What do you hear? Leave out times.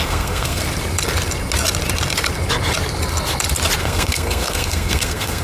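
Hand trowel digging in loose garden soil while a basil plant is set in: irregular soft scrapes and small clicks.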